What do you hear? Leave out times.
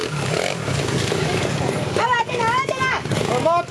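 Trials motorcycle engine running steadily at low revs throughout.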